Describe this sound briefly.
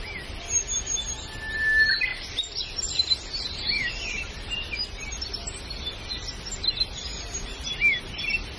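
Chorus of forest birds calling: many short chirps and quick rising and falling whistles overlap without pause, with brief high piping notes in between.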